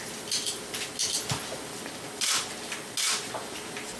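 Stuffed toys and clothing being handled and shifted on a table: a few short rustles, the two loudest about two and a half and three seconds in.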